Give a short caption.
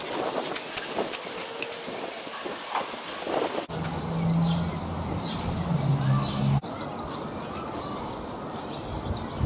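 Hand trowel digging and scraping into garden soil and dry mulch in short, irregular strokes.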